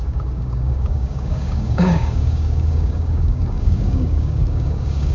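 Steady low road and engine rumble inside a slowly moving car. About two seconds in comes one short cough-like sound from someone in the car.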